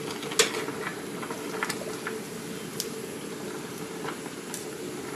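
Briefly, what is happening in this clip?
Water boiling steadily in a small pot as spinach is blanched, a continuous bubbling with small scattered ticks.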